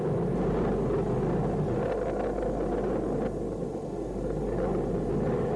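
Steady low rumble of a missile blowing up in the air shortly after launch, with no sharp bang.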